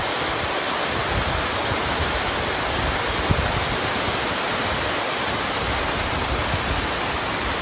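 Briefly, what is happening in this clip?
Small waterfalls and cascades rushing steadily over rock ledges into a stream.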